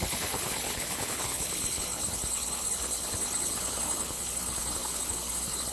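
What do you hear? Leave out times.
Laser engraver burning through the powder coat on a metal manifold: a steady rushing hiss with fine crackling and a thin high whine.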